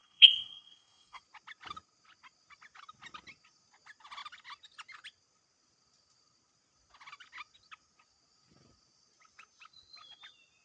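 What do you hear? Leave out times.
Stripe-throated bulbuls, a caged decoy and a wild bird at its cage, calling in quick chattering bursts.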